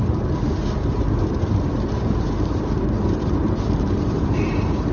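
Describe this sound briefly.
Steady in-cabin road and engine noise of a car driving at speed on a wet road, with the windscreen wipers sweeping now and then.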